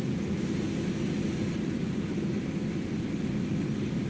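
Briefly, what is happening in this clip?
Steady cabin noise of a jet airliner in flight, heard from inside the cabin: an even, low rumble of the engines and the air rushing past the fuselage.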